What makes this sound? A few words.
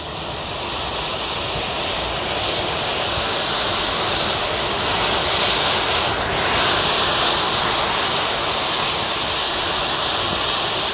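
burning matches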